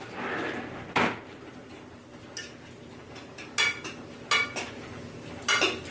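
A fork clinking against a metal saucepan while stirring seasoned raw sliced beef: a sharp knock about half a second in, then a few scattered ringing clinks.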